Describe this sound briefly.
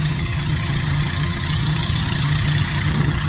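Small single-cylinder engine of a 7-horsepower custom riding mower running as the mower climbs a dirt trail.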